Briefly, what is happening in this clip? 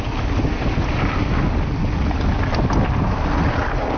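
Wind buffeting the microphone of a mountain bike rolling fast down a dirt trail, a steady low rumble with occasional knocks from the tyres and bike.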